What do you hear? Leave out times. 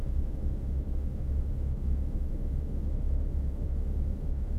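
Car on the move, heard from inside: a steady low rumble of engine and road noise.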